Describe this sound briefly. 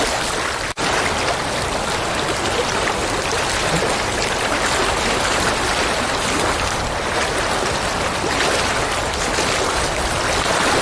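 Soft, steady sound of a flowing stream, water rushing gently, used as a sleep ambience bed.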